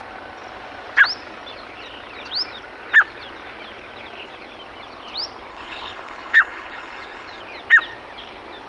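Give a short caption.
Grey francolin calling.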